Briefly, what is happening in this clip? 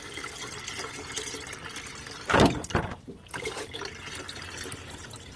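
Water poured from a jug into the plastic coolant reservoir of a 2006 Ford F-150, filling the empty cooling system to find a leak: a steady splashing pour whose faint tone rises gently as it goes.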